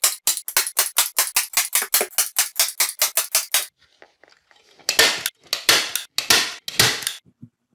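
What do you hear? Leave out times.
Handheld staple gun firing staples through an upholstery covering into a wooden frame.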